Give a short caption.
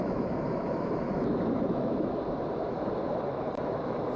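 Small stream cascading over rocks: a steady rush and splash of water heard close up.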